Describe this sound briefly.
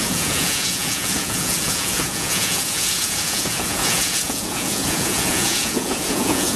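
Steam-hauled heritage train heard from an open carriage window: steady running noise of wheels on the rails with steam hiss.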